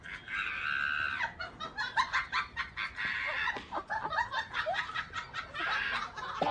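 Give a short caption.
Chickens clucking and squawking in a string of short, irregular calls.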